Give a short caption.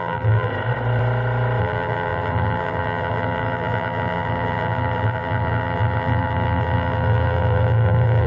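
BMW R65 flat-twin motorcycle engine running on the road.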